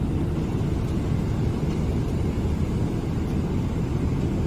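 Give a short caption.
Steady low rumbling cabin noise of a Boeing 777-300ER in cruise flight: engine and airflow noise heard from an economy seat.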